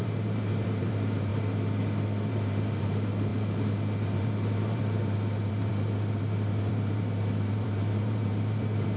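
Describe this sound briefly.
Cabin drone of a Jetstream 31's Garrett TPE331 turboprop engines and propellers in cruise, heard from inside the cabin: a steady, unchanging drone with a strong low hum.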